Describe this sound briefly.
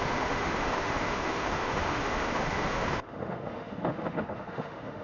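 Helicopter turbine engines and rotor heard from inside the cabin.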